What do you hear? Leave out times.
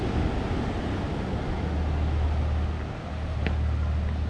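Wind buffeting the microphone in uneven low rumbles, over a steady outdoor wash of noise.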